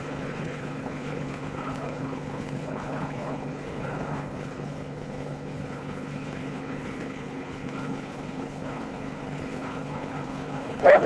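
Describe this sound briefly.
Belgian Malinois barking at a decoy.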